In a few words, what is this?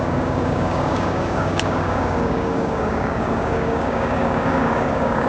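powerboat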